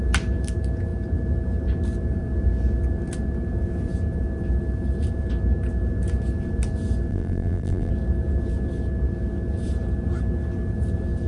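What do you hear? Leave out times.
Steady low room hum with a faint, constant high tone, broken by a few faint, scattered clicks and light rustles as the hair is handled.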